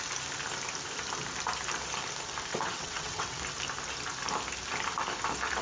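Cornflour-coated soya chunks deep-frying in hot oil, a steady sizzle with small crackles, stirred with a wire-mesh skimmer. A sharp click sounds near the end.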